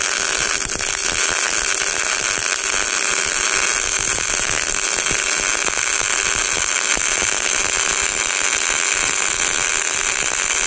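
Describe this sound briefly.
CO2 semi-automatic (MAG) welding arc at about 140 amps, laying a vertical fillet weld on 6 mm steel plate with solid wire. It makes a steady, even crackling sizzle.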